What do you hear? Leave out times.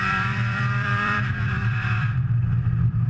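Saturn S-Series four-cylinder race car engine heard from inside the cockpit, running hard with its note rising slowly.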